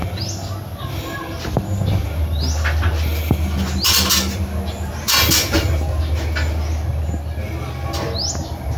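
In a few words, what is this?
bird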